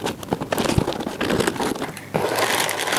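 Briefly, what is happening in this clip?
Cardboard parcel being opened: flaps pulled back and packing paper rustling and crinkling under the hands, with many small scrapes and clicks.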